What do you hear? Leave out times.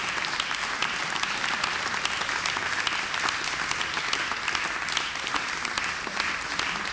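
Audience applauding, with single hand claps standing out in the clatter.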